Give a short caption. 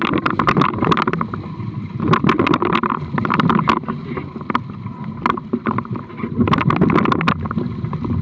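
Water rushing and splashing along the hulls of a Topaz Xtreme sailing catamaran under way at speed, with frequent sharp slaps of waves and spray and wind buffeting the microphone.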